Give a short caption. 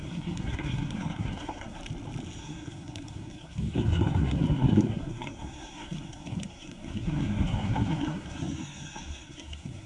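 Scuba regulator exhaust bubbles gurgling, heard underwater.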